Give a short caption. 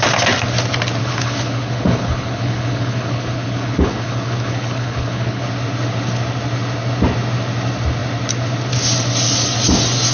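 Cardstock being handled and a handheld adhesive tape runner pressed and drawn along the paper, making irregular clicks, crackles and scrapes, with a steady low hum underneath.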